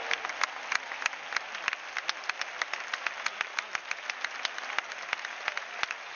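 Large bullring crowd applauding: many scattered, uneven hand claps.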